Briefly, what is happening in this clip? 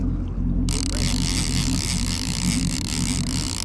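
Charter boat's engine running steadily.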